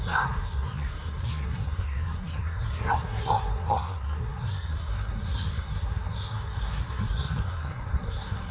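Birds chirping over and over in short, downward-sliding calls, over a steady low rumble of outdoor background noise. A few short, lower-pitched calls come about two and a half to three and a half seconds in.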